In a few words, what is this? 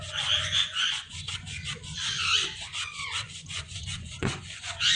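scrubbing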